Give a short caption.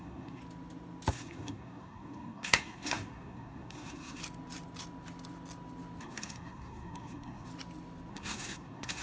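Kitchen handling sounds as a sandwich is assembled.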